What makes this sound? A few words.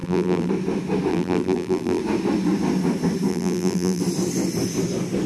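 steam train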